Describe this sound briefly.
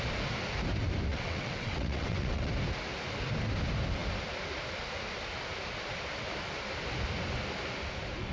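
Horseshoe Falls at Niagara: a loud, steady rush of falling water heard close to the brink, with uneven low surges of wind buffeting the microphone.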